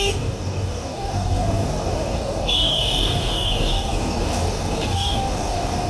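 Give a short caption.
Vehicle horns honking in city traffic over the engine and road noise of a moving motorcycle.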